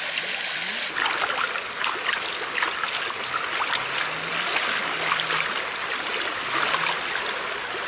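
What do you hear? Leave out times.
Shallow river flowing, a steady rush and trickle of water.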